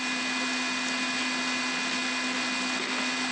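Steady electrical hum, with a couple of faint ticks of trading cards being handled about two and a half seconds in.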